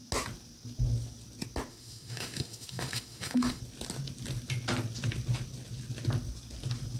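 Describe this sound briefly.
Blocks of dyed gym chalk crunching and crumbling as they are squeezed and snapped apart by hand. Irregular sharp snaps come through dry, gritty crumbling.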